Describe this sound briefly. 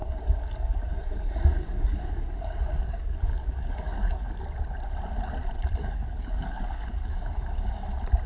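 Underwater sound picked up through an action camera's waterproof housing: a steady, muffled low rumble of moving water with scattered small clicks and crackles.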